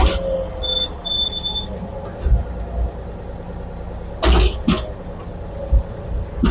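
Excavator's diesel engine running steadily, with sharp knocks and clanks from the boom and bucket as it reaches for the concrete porch pad; the loudest knock comes a little past halfway, and two short high beeps sound about half a second in.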